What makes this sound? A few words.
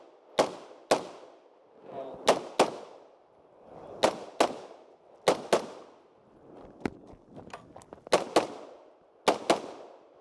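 rifle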